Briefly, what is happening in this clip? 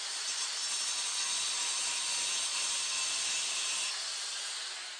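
HiKOKI angle grinder cutting into a concrete paving slab.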